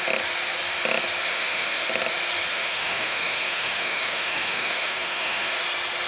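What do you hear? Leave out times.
Electric hand mixer running steadily, its beaters turning in a bowl of cream and beaten egg whites.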